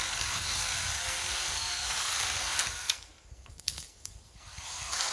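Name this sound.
chainsaw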